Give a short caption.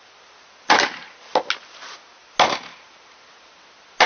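Axe chopping firewood: sharp chops into a log round held together by a rubber strap, splitting it piece by piece.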